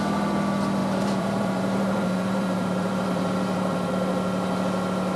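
Sailboat's inboard diesel engine running steadily at raised revs in reverse, pulling back on the anchor to set it.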